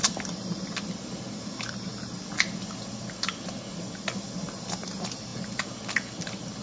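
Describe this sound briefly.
A domestic cat licking its fur up close: irregular wet smacking clicks of the tongue, over a steady low hum.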